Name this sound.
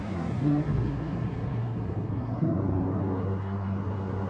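road traffic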